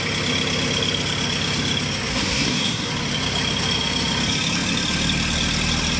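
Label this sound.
boat engine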